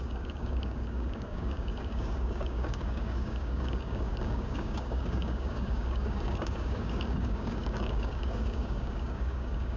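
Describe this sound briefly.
Car driving, heard from inside the cabin.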